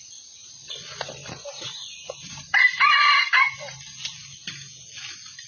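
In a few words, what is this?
rooster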